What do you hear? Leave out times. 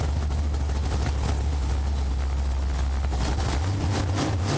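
Dirt-track race car engine idling loudly, heard from inside the cockpit, its note rising and falling a few times with scattered knocks and clatters.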